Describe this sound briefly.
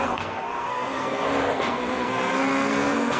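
Rally cars, among them a Porsche 911 and a Renault Clio, driven flat out through tight bends one after another: engines revving hard, the pitch climbing and dropping with throttle and gear changes, with a short lull between cars.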